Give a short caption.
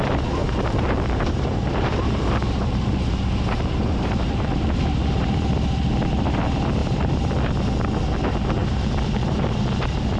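Heavy wind rush over the camera microphone on a moving Harley-Davidson motorcycle, with the bike's engine running steadily underneath at road speed.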